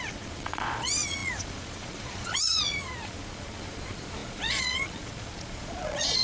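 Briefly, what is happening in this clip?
Fifteen-day-old kittens mewing.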